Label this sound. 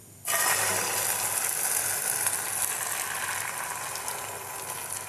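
frying batter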